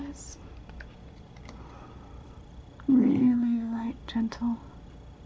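A woman's soft voice makes a held hum-like note for about a second, starting halfway through, then two short ones. A few small clicks come early on and just after the long note.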